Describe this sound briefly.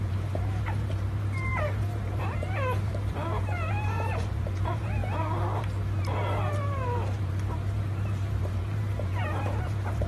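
Newborn Labrador Retriever puppies squeaking and whimpering over and over.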